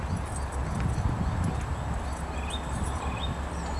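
Distant M62 diesel locomotive's two-stroke V12 engine, a low uneven throbbing rumble as it approaches with its train. A few faint bird chirps sound over it.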